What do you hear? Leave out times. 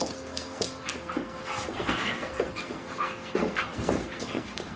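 Two Weimaraners play-fighting, panting, with their paws and claws scrabbling and clicking on a tiled floor and rug.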